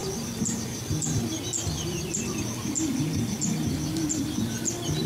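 Field ambience of insects chirping: a short high chirp repeating about twice a second over a steady high-pitched ring, with faint low tones underneath.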